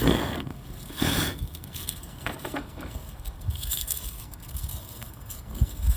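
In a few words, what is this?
scraping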